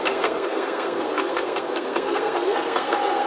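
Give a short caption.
KiHa 122 series diesel railcar under way, heard sped up to double speed: the engine and drive give steady whining tones that slowly drift in pitch, over a fast, dense clatter of wheels on rail.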